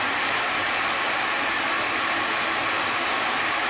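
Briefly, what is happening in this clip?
Small electric food chopper's motor running steadily at full speed, its blade whipping fine semolina and water into a thin batter.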